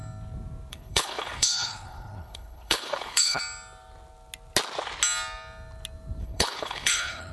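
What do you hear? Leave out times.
Atlas Gunworks Erebus 2011 pistol firing slow aimed shots, about eight in all, at steel plates 100 yards away. Most shots are followed a moment later by the distant clang of a hit plate ringing on.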